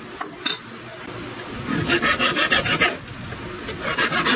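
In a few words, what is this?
hand saw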